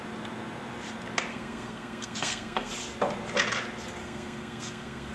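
Spatula and plastic ink tub being handled at a screen-printing press: a few sharp knocks and short scrapes as ink is scooped out and the tub is set down, the loudest about three and a half seconds in. A steady electrical hum runs underneath.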